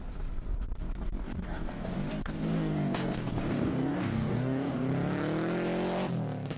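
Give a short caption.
Rally cars passing at speed on a gravel stage, one after another.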